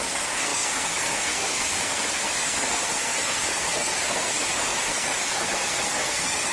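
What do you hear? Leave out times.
Heavy hail falling, hailstones pelting a clear corrugated plastic roof and the ground in a loud, steady, dense hiss.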